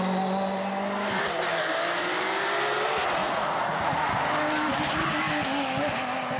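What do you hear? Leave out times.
Rally cars' turbocharged four-cylinder engines at full throttle, several cars passing one after another. Each engine note climbs through the gears and drops at every change.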